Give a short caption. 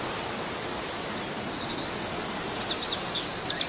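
Songbirds chirping in quick high notes over a faint steady hiss of outdoor air.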